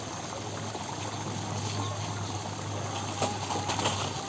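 Steady rushing noise with a low steady hum under it. In the last second or so come a few light clicks and knocks as a mountain bike rolls down the rocky trail toward the microphone.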